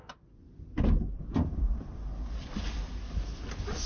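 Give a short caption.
The 2024 Mazda CX-90's power tailgate motor closes the liftgate.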